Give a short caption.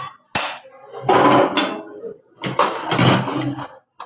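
A steel spoon scraping and clinking against aluminium cookware as thick ragda is scraped out of a pan into a pressure cooker pot: a string of separate scrapes and knocks.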